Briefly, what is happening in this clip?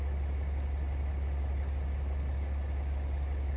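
Heavy earthmoving diesel engine idling steadily, a constant deep rumble with no change in speed.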